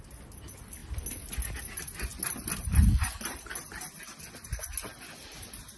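Two dachshunds scuffling and tugging over a ball on a lawn: a run of quick rustling clicks, with a dull thump about three seconds in.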